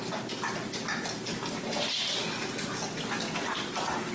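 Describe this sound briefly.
Dog eating from a metal bowl through a mesh muzzle: faint, irregular clicks and wet smacking as the muzzle and mouth work at the food.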